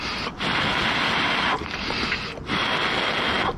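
A person blowing on a piece of hot stir-fried beef held in chopsticks to cool it, in several long breaths with short pauses between them.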